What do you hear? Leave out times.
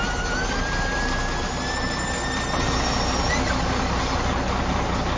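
Small electric motor of a 1:16-scale RC dump truck's tipping mechanism whining as it raises the loaded bed.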